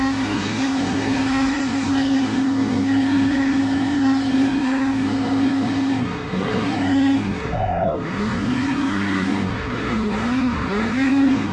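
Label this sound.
snowmobile engine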